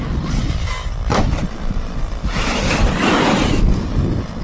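Wind buffeting the microphone, with one sharp knock about a second in. About two and a half seconds in, an Arrma Nero 4WD BLX RC monster truck comes in close: its brushless motor and tyres on gravel swell and fade over about a second.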